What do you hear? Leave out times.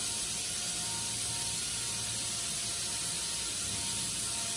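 Welding arc on a steel pipe: a steady, even hiss with no breaks.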